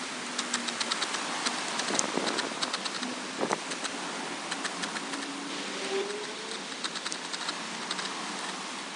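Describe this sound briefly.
Small hand saw cutting the ember notch into a sycamore bow-drill hearth board.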